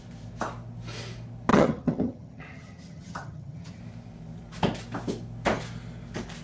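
A man bending a steel bar by hand, making a series of short, sharp sounds: a loud cluster about one and a half seconds in and another about four and a half seconds in, over a steady low hum.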